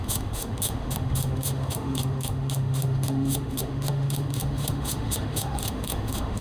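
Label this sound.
blade scraping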